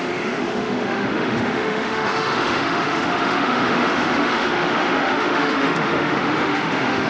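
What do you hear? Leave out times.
Super late model stock cars racing on an oval, their V8 engines running hard in a pack, the pitch rising and falling as they pass.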